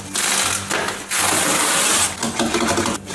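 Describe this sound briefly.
Box cutter blade sawing through corrugated cardboard in a series of scraping strokes.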